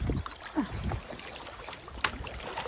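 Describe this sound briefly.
Wind buffeting the microphone over water lapping against the rocks, with scattered knocks of handling.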